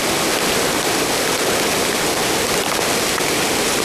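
Steady rain falling on leafy ground cover, an even hiss with a few light ticks of drops about three seconds in.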